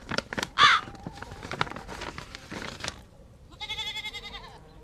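Frightened hens squawking and clucking in alarm: two loud squawks at the start, quick clucks over the next two seconds, and a drawn-out wavering call about four seconds in. The alarm is taken as the sign that a snake may be about.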